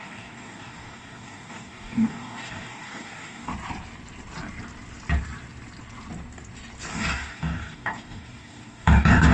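Chicken pieces simmering quietly in a saucepan while a wooden spatula turns them, with a few soft knocks against the pan. About nine seconds in, a sudden, much louder clatter of rapid clicks of utensils against the pan.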